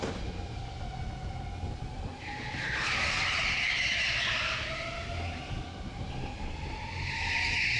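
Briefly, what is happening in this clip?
Electric go-kart at racing speed.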